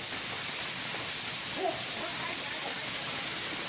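Heavy rain mixed with hail pouring down in a steady, even hiss.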